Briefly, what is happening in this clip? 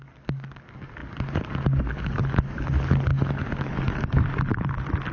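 Steady roar of rushing water, a dense even noise, broken by a few abrupt cuts where the sound drops out and starts again.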